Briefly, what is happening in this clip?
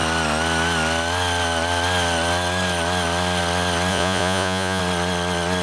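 Small petrol engine of a CY80 mini hand tiller running steadily under load as its rotary tines churn the soil.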